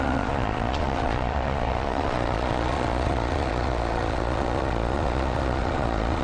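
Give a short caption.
Honda Monkey 125's single-cylinder four-stroke engine running while riding, its pitch rising and falling with the throttle, over a heavy steady low rumble.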